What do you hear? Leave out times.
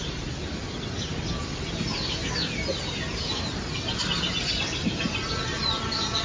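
Many short, high chirping calls repeated throughout, with a few longer calls mixed in.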